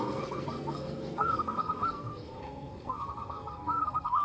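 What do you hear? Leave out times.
Several zebra doves cooing, their rapid staccato coos coming in bouts that overlap and answer one another, with short pauses between bouts.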